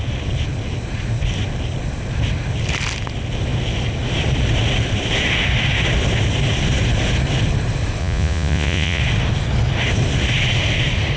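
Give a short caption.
Wind buffeting the camera's microphone over the hiss and rush of water spray as a water skier is towed at speed, the spray swelling and fading.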